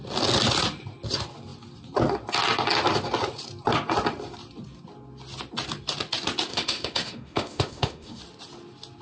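Oracle cards being shuffled by hand: a few rustling swishes, then a rapid run of small card flicks in the second half.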